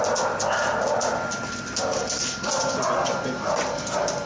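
A dog's claws clicking and scuffing on a tiled floor as it walks, irregular clicks several a second; the dog is walking on an injured, bandaged front leg.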